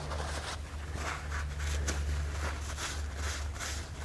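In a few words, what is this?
paper towel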